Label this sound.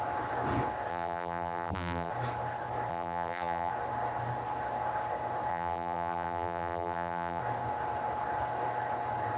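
knock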